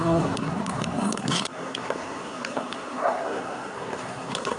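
Scattered light clicks and jingles while walking outdoors, over a low steady hum that drops away about one and a half seconds in.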